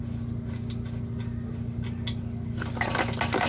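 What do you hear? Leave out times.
Metal clinks and knocks of hand tools and parts as the engine's mounting bolt is worked out and the engine lifted free.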